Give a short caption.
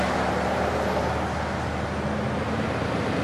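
Heavy diesel trucks passing close by one after another, each engine swelling and fading as it goes past.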